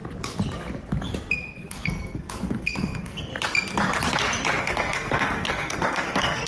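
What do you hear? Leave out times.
Badminton play in a sports hall: sharp racket strikes on the shuttlecock, footfalls and short high shoe squeaks on the court floor, echoing in the hall with background voices.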